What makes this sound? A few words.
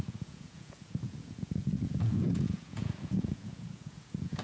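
handling noise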